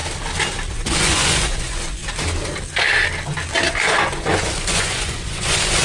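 Stainless-steel pressure-cooker lid being handled and lifted off the cooker, with several sharp metal clinks and knocks from about three seconds in.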